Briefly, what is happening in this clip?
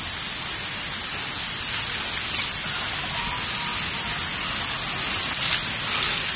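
Steady, high-pitched drone of forest insects.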